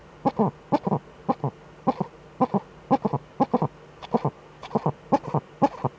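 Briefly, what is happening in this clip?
Eurasian eagle-owl (Uhu) cackling.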